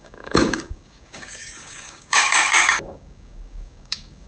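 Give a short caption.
Small plastic cases and containers being handled, clicking and snapping open and shut, with a soft rustling hiss.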